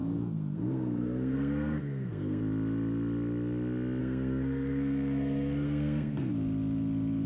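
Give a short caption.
Mini bike's small single-cylinder engine under way, rising in pitch several times as it accelerates and shifts up.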